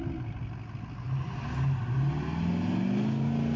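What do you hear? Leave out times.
Ford F-250 pickup's engine revving hard under load.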